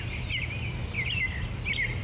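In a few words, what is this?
birds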